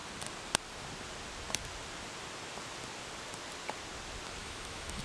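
Small twig campfire crackling: three sharp pops over a steady hiss. Rustling near the end as a stick is laid on.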